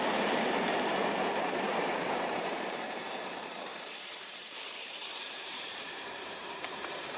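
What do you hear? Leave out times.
GB Railfreight Class 66 diesel locomotive 66751 passing through with its two-stroke EMD diesel running.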